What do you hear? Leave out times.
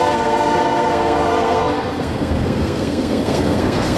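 A CSX GE ES44AH diesel locomotive leading an intermodal freight sounds its multi-chime air horn in a series of long and short blasts.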